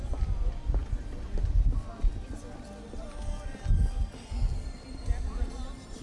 Åen, Århus
Close to Åen and a clothing store.
Aarhus, Denmark